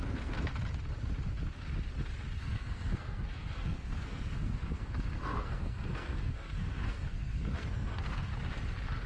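Wind buffeting the microphone of a mountain bike descending fast on a dirt jump trail, with constant clattering and rattling from the bike and tyres over rough ground. A brief higher-pitched squeal about five and a half seconds in.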